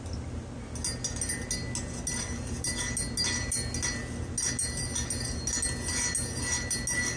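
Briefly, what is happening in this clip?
Metal teaspoon stirring coffee in a ceramic mug, clinking against the inside of the mug.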